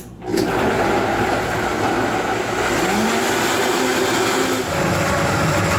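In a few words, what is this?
blender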